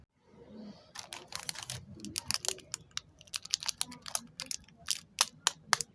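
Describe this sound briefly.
Candy-bar wrapper crinkling and tearing as hands pull it open.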